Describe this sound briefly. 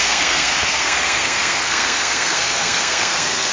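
Small garden waterfall splashing steadily into a pond, a constant rushing hiss.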